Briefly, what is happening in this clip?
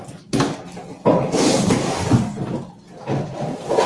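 Cardboard shipping box being cut open with scissors and its taped end flap pulled open.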